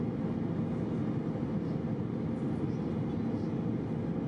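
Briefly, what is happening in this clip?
Steady low drone inside the cabin of an Airbus A319 climbing out after takeoff: engine and airflow noise heard from a seat by the wing.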